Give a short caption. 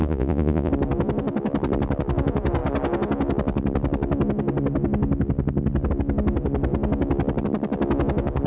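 Boeing CH-47 Chinook tandem-rotor helicopter hovering close overhead, its rotor blades beating in a loud, fast, steady chop.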